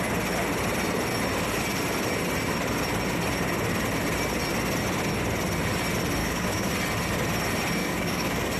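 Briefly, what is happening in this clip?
Helicopter hovering low with a cable hook for a lift: steady, loud rotor and engine noise.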